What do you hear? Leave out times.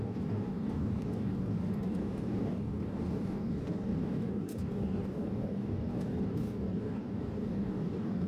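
Steady drone of a Boeing 787 airliner cabin in cruise, the low rush of engines and airflow.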